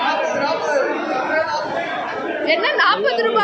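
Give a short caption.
Overlapping voices of many people talking at once in an indoor market hall.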